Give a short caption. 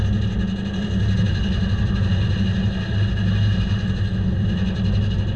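Diesel engine driving a circle sawmill runs steadily with the large circular blade spinning.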